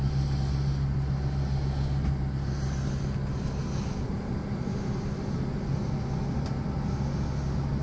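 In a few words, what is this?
machine hum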